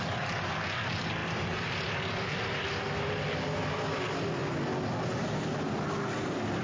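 Several dirt-track stock car engines racing around the oval, a loud steady drone whose pitch wavers up and down as the cars pass.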